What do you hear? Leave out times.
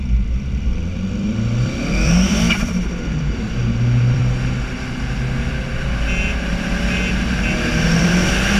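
Turbocharged SR20DET four-cylinder of a Nissan 200SX S14a rumbling at low speed with uneven low thumps.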